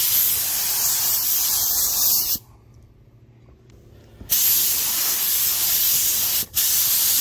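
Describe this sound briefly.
Gravity-feed paint spray gun hissing steadily as compressed air atomises epoxy primer, in long passes.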